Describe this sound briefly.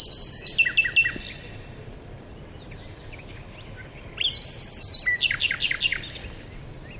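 Baya weaver singing.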